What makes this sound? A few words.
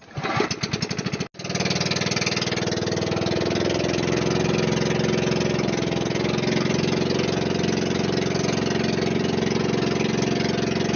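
boat engine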